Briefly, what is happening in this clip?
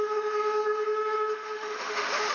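Steam locomotive pulling away with a train.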